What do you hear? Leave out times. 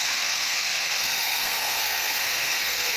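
Sawmill band saw ripping lengthwise through a large teak log, a steady hissing noise of blade and sawdust.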